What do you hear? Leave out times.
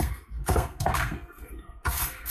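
Table knife scraping butter out of a plastic tub and spreading it across a toasted brioche bun. A few faint scrapes come first.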